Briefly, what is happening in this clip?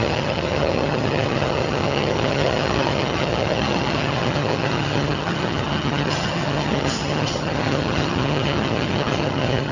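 Double-stack intermodal freight cars rolling past.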